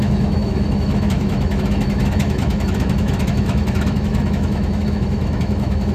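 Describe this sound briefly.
BNSF 7876, a diesel-electric locomotive, idling with a steady low rumble.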